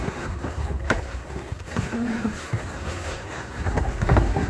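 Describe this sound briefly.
Tissue paper rustling and crinkling as it is pushed into a paper gift bag, with a few sharper crackles.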